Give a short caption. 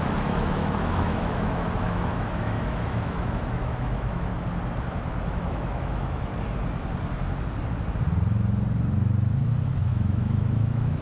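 Street traffic.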